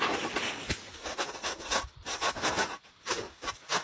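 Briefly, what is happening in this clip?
Packed snow being dug and cut by hand: a long run of short scraping strokes from a shovel blade and a hand saw working into a snowbank.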